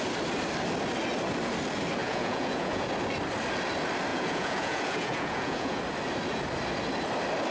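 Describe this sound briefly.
Freight train's open-top hopper cars rolling past at close range: a steady, loud clatter and rumble of steel wheels on the rails.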